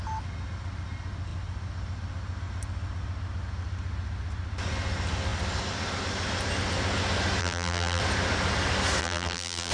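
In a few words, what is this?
freight train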